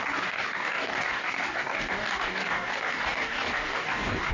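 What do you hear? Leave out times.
A crowd of people clapping in sustained applause.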